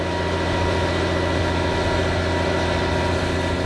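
Engine running steadily, a constant low hum with a thin, even whine above it.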